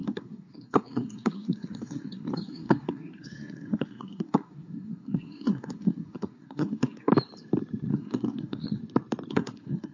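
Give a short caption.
Rain on the nest camera: irregular taps of drops hitting the camera housing and microphone over a steady hiss of rainfall.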